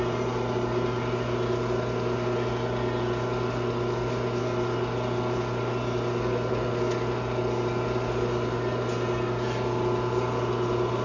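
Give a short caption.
Metal lathe running steadily with a low, even hum, turning a chainsaw cylinder during a slow final facing cut on its base.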